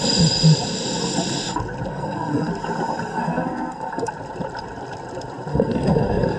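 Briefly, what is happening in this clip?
Scuba regulator breathing heard underwater.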